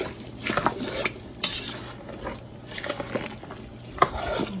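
A metal spoon stirring rice and sauce in a cooking pot, scraping and knocking against the pot, with a sharp clink about three and a half seconds in.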